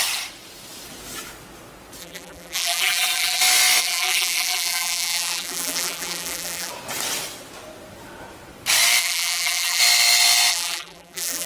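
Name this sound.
fabric cutter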